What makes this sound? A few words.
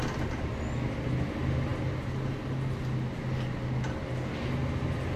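bus engine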